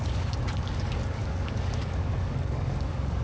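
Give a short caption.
Spaghetti in red sauce sizzling and bubbling on a hot griddle tray, with scattered small clicks as chopsticks toss and lift the noodles, over a steady low rumble.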